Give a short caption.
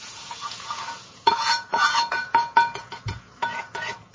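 A metal ladle scraping and clinking against an aluminium pot as cooked sliced green beans are stirred, over a steady sizzle.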